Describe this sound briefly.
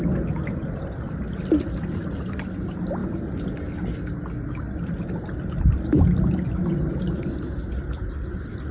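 Water lapping and trickling quietly around a plastic kayak drifting on the current, with a few sharp knocks.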